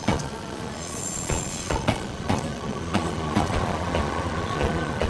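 Fujikyu Railway electric train passing close by, its wheels clacking over rail joints about twice a second. A thin wheel squeal comes and goes over the rumble.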